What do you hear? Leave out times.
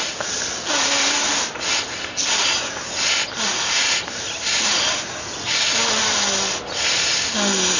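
Condoms being blown up by mouth.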